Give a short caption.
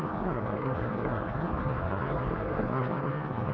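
Steady road and wind noise from a moving car.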